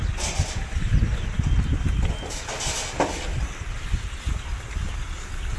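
Sheep shuffling and jostling in a pen, hooves thudding irregularly on packed dirt, with a couple of brief rustles.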